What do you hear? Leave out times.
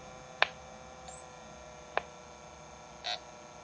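Quantum SCSI hard drive trying to start.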